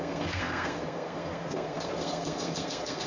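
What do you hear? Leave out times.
A small dog's claws clicking quickly on a laminate floor as it trots across the room.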